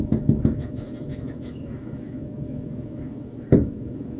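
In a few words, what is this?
knocks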